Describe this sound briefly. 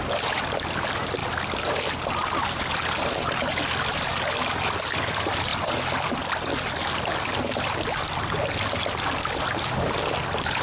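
Wind buffeting the microphone in strong gusts, over choppy water splashing against the hull of a surfski being paddled hard, with paddle-blade splashes.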